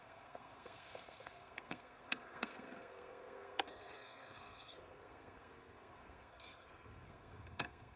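A handler's gundog whistle blown to a working Labrador retriever: one steady high blast lasting about a second, dipping slightly in pitch as it ends, then a shorter blast about two seconds later.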